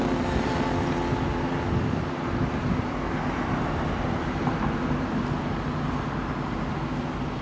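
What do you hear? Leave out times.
Parked fire engine's engine running with a steady hum.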